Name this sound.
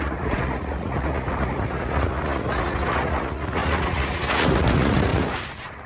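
vehicle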